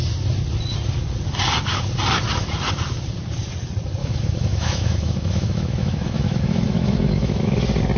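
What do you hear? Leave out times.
Dry straw rustling and crunching as it is pushed by hand into woven sacks.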